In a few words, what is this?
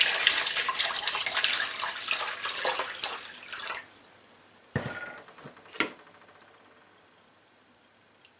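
pouring water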